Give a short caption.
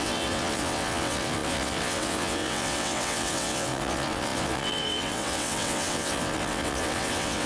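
Deep-frying: hot oil in a large steel kadai sizzling and bubbling steadily around battered pieces, an even hiss with no breaks.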